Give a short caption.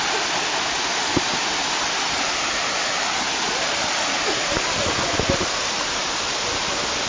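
Steady rushing hiss of Wangi Falls pouring into its plunge pool, with a few brief knocks now and then.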